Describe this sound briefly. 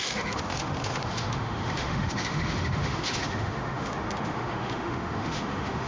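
Fox squirrel feeding on a platform feeder: scattered small clicks of seed being picked through and cracked, over steady outdoor background noise.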